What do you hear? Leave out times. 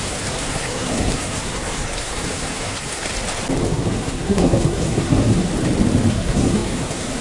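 Heavy rain falling steadily.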